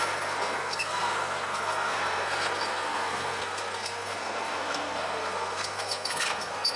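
T-40 tractor's diesel engine running steadily under load as it pulls a mouldboard plough through the soil, with rattles from the plough and a sharp clank about six seconds in.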